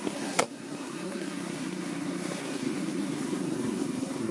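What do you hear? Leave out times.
ATV engine running steadily under throttle while riding over grass.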